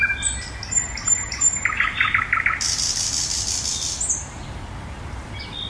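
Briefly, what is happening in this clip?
Several songbirds singing in a forest.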